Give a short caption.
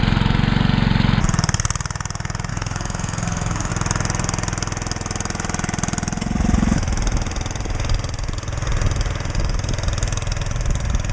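Small garden tractor engines running while pushing snow with front plow blades. The sound changes abruptly several times as one tractor gives way to another.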